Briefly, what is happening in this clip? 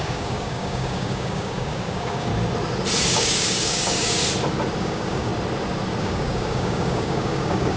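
ED76 electric locomotive and its liquefied-chlorine tank wagons rolling slowly past at low speed as the train arrives, wheels running on the rails and growing louder as the loco draws level.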